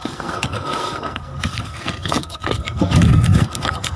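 Scattered knocks and rustling as cloths and a tarp are shifted in a wooden fishing boat's hold, with a faint steady high tone underneath and a louder low rumble about three seconds in.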